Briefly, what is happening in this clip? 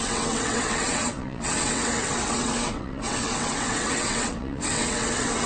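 Roland FJ-50 wide-format inkjet printer printing.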